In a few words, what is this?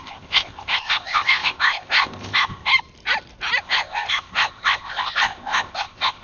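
puppy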